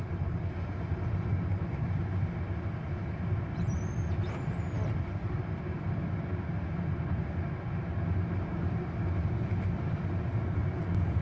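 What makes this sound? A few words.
car interior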